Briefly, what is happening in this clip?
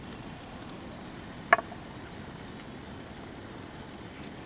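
A pot of dumpling soup at a rolling boil, bubbling steadily.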